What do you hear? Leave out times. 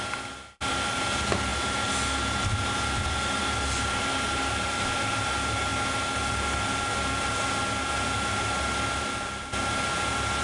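Steady low background hum with a faint high whine, the recording's room or equipment noise.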